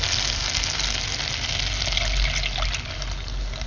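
Very hot butter caramel sizzling and crackling in a saucepan off the heat, with cream being poured into it near the end.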